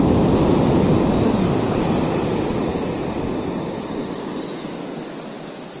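Ocean surf breaking and washing up a sandy beach, with wind rumbling on the microphone; loud at first and fading gradually, the deepest rumble dropping away near the end.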